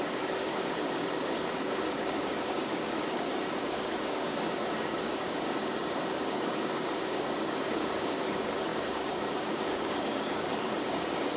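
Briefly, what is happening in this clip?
A train standing at a station platform, idling with a steady drone and a constant low hum.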